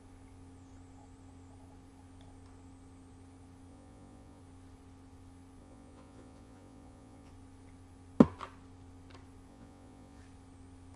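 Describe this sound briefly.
Steady low electrical hum.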